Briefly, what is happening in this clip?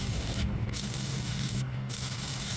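Arc welding at a bulldozer final drive hub.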